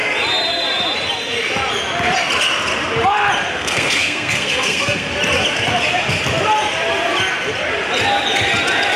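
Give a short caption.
Game sound from a youth basketball game on a hardwood gym court: the ball bouncing as it is dribbled, sneakers squeaking on the floor, and players and spectators calling out over a steady background of voices.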